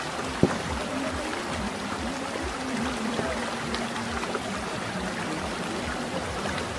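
Steady hiss of trickling, flowing water, with one sharp click about half a second in.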